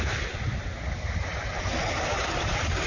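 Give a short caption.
Baltic Sea waves breaking on the beach.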